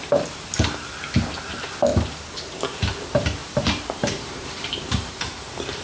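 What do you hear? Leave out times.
Spatula stirring chunks of chicken in honey-soy sauce in a slow-cooker crock: faint, irregular soft knocks and taps of the spatula against the pot, a few louder ones.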